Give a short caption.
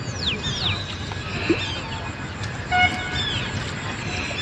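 Birds calling outdoors, a series of sharp falling whistles repeated throughout.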